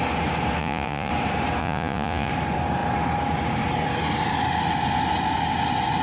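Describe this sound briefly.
Combine harvester running steadily while cutting paddy, with a constant whine over the engine noise.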